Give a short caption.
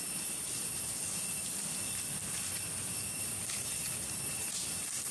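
Outdoor ambience: a steady high hiss.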